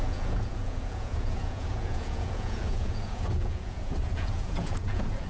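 Nova Bus LFS articulated city bus under way, heard from on board: a steady low engine and road rumble, with a few rattles and knocks from about three and a half to five seconds in.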